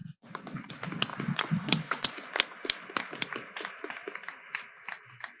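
A crowd moving and settling into seats: irregular sharp knocks and clicks over a steady shuffling rustle, fitting footsteps and folding chairs.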